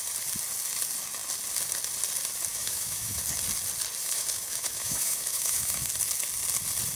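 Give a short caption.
Steak sizzling steadily on a grate set directly over a chimney starter of blazing lump charcoal, a constant hiss with faint crackles.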